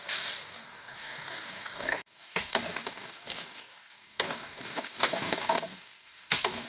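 Irregular snaps, cracks and rustles of dry bamboo stems and leaf litter being handled and trodden on, coming in several short clusters.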